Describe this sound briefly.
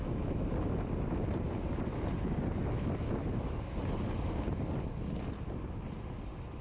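Wind buffeting the microphone of a camera mounted on a moving bicycle, a loud steady rush of wind noise with road and tyre rumble underneath.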